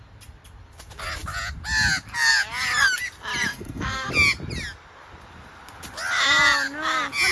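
Crows cawing over and over in harsh, rapid runs, the alarm racket of crows mobbing a barn owl; the calls come in two bouts with a short lull about four and a half seconds in.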